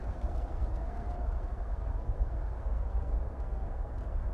Tempelhofer Feld, Berlin - oak tree, leaves, wind and drone
leaves of an oak tree in the wind, intense drone from the autobahn / motorway because of wind from south west.
(PCM D50, Primo EM172)
Berlin, Germany, 17 December 2013, ~14:00